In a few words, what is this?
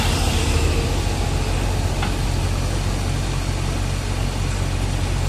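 backhoe loader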